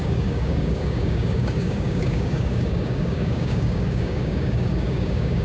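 Steady low rumble of an Airbus A320's cabin. A few faint rustles from the glossy magazine's pages being turned lie over it.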